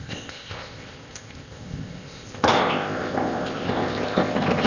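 A stock sliding along a summer Stocksport lane after a throw: a steady rolling hiss that starts suddenly about two and a half seconds in and grows a little louder toward the end.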